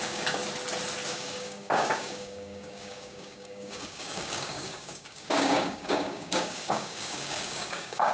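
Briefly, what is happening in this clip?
Groceries being handled and set down at a supermarket checkout: irregular knocks and clatters of items, over a steady hum.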